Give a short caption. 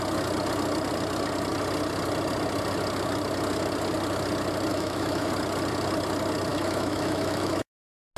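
Tractor engine running steadily on the move, heard from the tractor itself close to its upright exhaust stack.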